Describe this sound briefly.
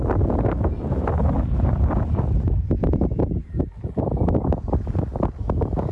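Wind buffeting the camera microphone.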